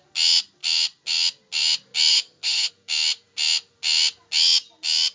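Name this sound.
shrike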